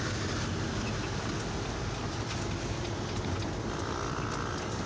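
Steady low engine drone and road noise heard inside a truck's cab while it drives slowly through city traffic.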